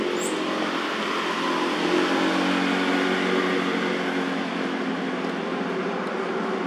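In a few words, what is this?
vehicle engine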